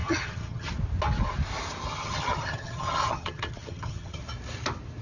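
Scattered clicks and short metal scrapes from a hand rivet nut (nutsert) tool being worked into a hole in a Jeep's steel frame rail.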